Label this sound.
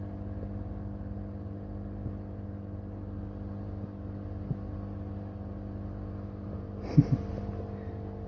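electrical hum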